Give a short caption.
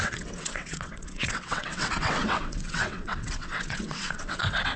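French bulldog panting hard in quick, irregular breaths while tugging on and mouthing a rubber ring toy.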